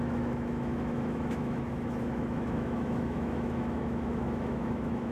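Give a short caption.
331-cubic-inch Ford small-block V8 in a Mazda Miata cruising at a steady speed, heard from inside the cabin: an even engine and exhaust drone at constant pitch over road noise.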